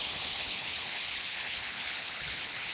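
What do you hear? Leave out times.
Small waterfall, a thin veil of water falling down a rock face into a pool, making a steady hiss.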